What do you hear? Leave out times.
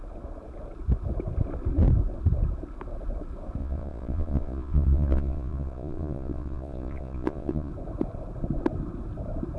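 Muffled underwater water noise picked up by a camera in its housing: a steady gurgling hiss.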